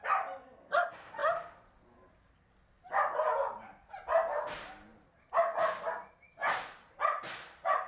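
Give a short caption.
A dog barking repeatedly.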